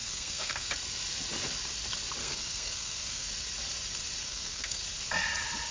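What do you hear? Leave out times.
Meat sizzling steadily in a pan on a single-burner camping gas stove, with a few sharp clicks of utensils or plates.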